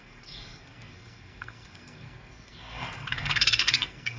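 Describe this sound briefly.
Budgerigars giving bursts of fast, buzzy chattering calls.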